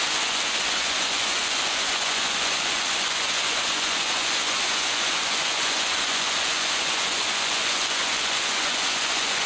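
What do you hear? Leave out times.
Small cascades of water pouring over boulders: a steady, unbroken rush of falling, splashing water.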